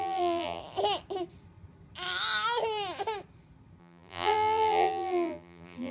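A nine-month-old baby whining in four drawn-out, pitched cries of about a second each, each falling in pitch at the end: a grumpy fuss that sounds pitiful, which the mother takes for a bid for attention.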